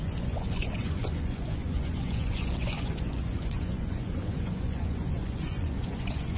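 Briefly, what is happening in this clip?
Sea water washing and trickling against shore rocks over a steady low rumble.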